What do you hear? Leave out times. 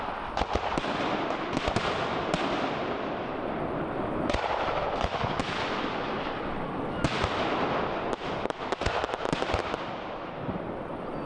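Large professional fireworks display, with aerial shells and batteries firing and bursting in rapid, nearly continuous succession. Many sharp reports ride over a dense crackling wash, with no break.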